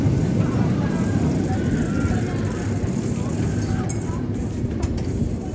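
Vekoma steel roller coaster train rumbling along its track close by, easing off slightly toward the end, with faint riders' voices.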